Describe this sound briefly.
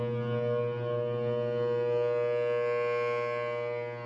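Federal Signal Thunderbolt 1000AT rotating siren with a 4/5 port chopper sounding a steady alert tone, a held chord at constant pitch.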